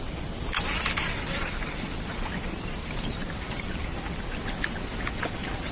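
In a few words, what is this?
insect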